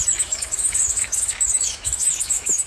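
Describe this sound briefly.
Red-necked tanager (saíra-militar) singing: a rapid, unbroken stream of very high, thin twittering notes.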